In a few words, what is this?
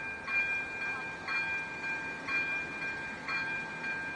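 crossing bell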